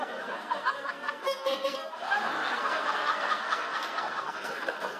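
Audience laughing, many people chuckling at once with chatter mixed in, the laughter swelling about two seconds in.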